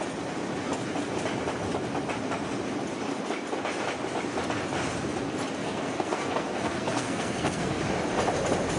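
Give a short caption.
Colas Rail Freight Class 56 diesel locomotive and its tank wagons passing close by on jointed track and pointwork.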